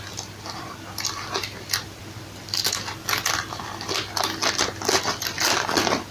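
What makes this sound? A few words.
card pack wrapper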